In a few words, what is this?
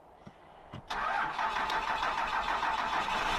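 diesel engine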